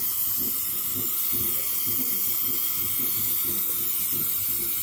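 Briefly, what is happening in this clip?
Dental suction tip hissing steadily as it draws air and saliva from the patient's mouth.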